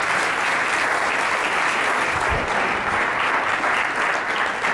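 Audience applauding steadily with many hands clapping, welcoming a speaker to the stage.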